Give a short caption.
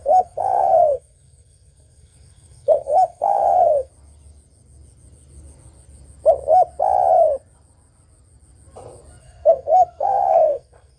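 Spotted dove (tekukur) cooing.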